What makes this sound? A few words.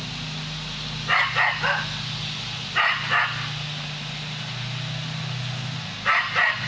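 dog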